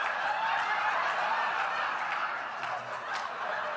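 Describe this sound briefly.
A large audience laughing, breaking out all at once and slowly dying down.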